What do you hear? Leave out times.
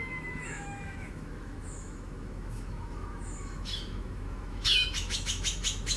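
Female white-bellied seedeater (chorão) calling in breeding condition.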